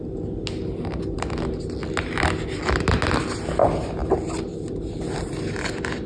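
A paper page of a picture book being turned by hand: quiet rustling and crinkling with a few soft ticks, loudest about halfway through.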